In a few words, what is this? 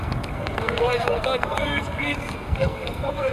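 voices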